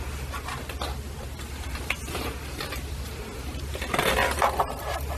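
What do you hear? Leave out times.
Plastic ball-pit balls clattering and rustling as a toddler moves among them.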